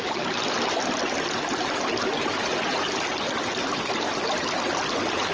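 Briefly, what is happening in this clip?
A few separate whistled bird calls.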